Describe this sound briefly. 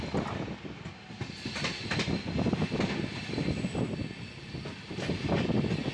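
A superfast train of LHB coaches rushing past on the adjacent track, a loud, dense roar of wheels and wind heard from the open door of a moving train.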